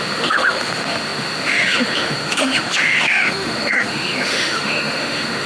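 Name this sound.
white stork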